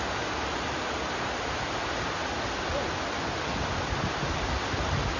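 Waterfall pouring: a steady, even rush of falling water, with a few low bumps near the end.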